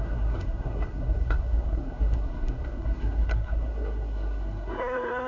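Low rumble of a vehicle creeping slowly over a snowy road, with a faint dog bark near the start. About four and a half seconds in, the vehicle's horn sounds in one steady, held honk.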